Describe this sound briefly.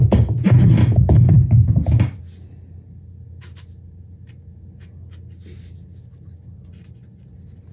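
Hand-work sounds at a workbench: light scratching, tapping and clicking as tools and parts are handled, over a steady low hum.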